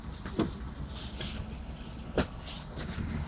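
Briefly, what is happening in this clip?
A tram running along the street, heard from inside the car.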